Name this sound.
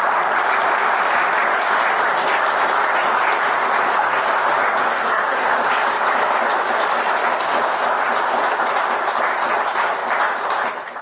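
applause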